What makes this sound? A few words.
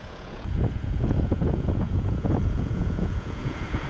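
wind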